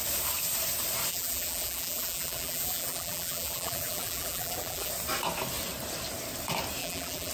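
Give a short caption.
Beaten eggs sizzling and frying in hot butter in an iron wok while a steel ladle stirs them.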